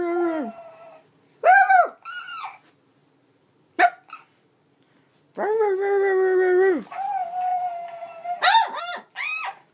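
Shih Tzu puppy vocalizing at its sock monkey toy while playing: long drawn-out howling whines broken by short yelps and barks, with a quick run of barks near the end.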